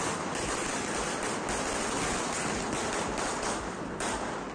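Spark-spraying ground firework burning: a loud continuous hiss full of fast crackling, which cuts off sharply near the end.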